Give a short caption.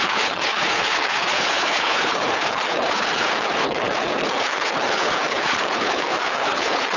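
Loud, steady wind rush on the microphone of a moving Cagiva W16 motorcycle.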